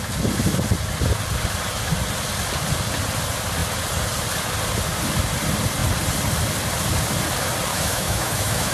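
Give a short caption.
1982 White 9700 combine running as it harvests peas, its engine and threshing machinery a steady drone. It grows louder as the machine comes close and passes by.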